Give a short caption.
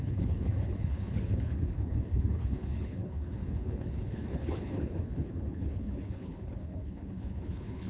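Double-stack intermodal freight cars of a BNSF train rolling past close by: a steady heavy rumble of steel wheels on rail, with irregular clacks as the wheels cross rail joints.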